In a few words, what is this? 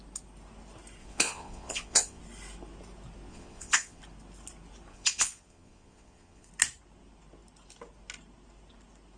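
crab shell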